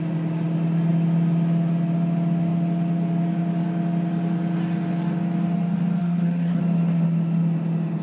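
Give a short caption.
Scania L94UB city bus's CNG engine heard from inside the passenger cabin as the bus pulls away.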